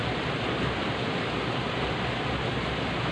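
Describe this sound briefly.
Loud, steady rush of turbulent white water in a river.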